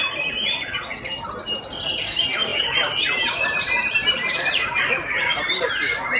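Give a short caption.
Many caged white-rumped shamas singing at once: a dense, unbroken overlap of fast whistles and chirps.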